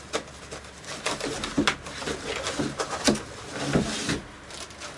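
White packaging wrap rustling and crinkling in irregular bursts as it is handled and pulled out of a cardboard guitar box.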